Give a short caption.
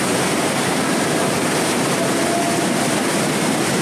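Steady rushing of churning water from a hot tub's jets and bubbles, an even, unbroken wash of noise.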